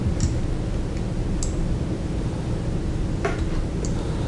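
A few faint, sparse clicks of small nylon fasteners and plastic parts being handled and screwed on by fingers on a drone's flight-controller stack, the sharpest click near the end.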